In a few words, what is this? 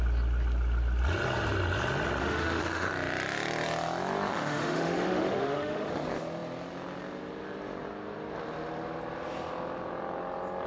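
car engine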